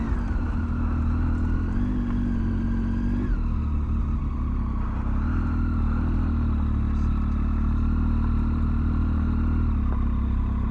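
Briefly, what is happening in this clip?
Triumph Tiger 800's three-cylinder engine running on the move, its pitch rising and falling with throttle and gear changes, over a heavy steady rumble of wind on the microphone.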